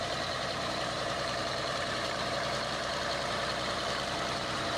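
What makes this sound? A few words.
tractor engine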